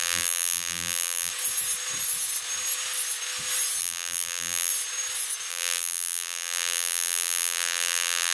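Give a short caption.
An electric cutting tool spins up with a rising whine and cuts through 2.5-inch mild steel exhaust pipe, with uneven grating and scraping as it bites.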